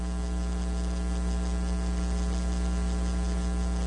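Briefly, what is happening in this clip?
Steady electrical mains hum from the sound system, a low hum with a buzzy edge.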